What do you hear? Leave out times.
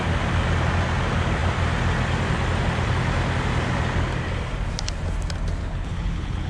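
Semi-truck's diesel engine running steadily.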